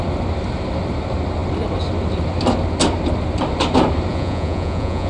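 A handful of sharp metal clicks and knocks from work on a rooftop HVAC unit's blower wheel and bearing assembly, bunched about two and a half to three and a half seconds in, over a steady low hum.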